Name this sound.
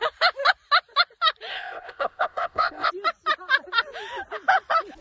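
laughter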